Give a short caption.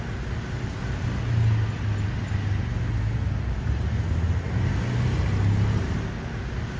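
Street traffic noise.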